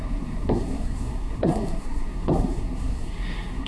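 A stylus writing on a tablet screen: three sharp taps about a second apart, with faint strokes between them.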